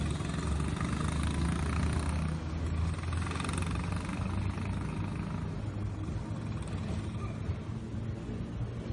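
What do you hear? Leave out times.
Heritage electric tram running along its rails.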